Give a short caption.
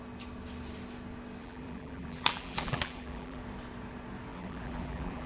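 A glossy magazine page being turned by hand.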